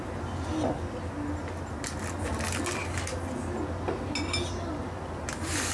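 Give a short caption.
Chopsticks tapping and scraping in an air fryer basket lined with parchment paper, the paper crackling as chicken wings are lifted out and set down on a porcelain plate, over a steady low hum.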